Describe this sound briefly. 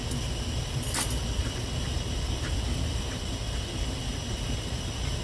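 Steady low rumble of a ship's engines and machinery heard inside a cabin, with a few light clicks from rod and reel parts being handled.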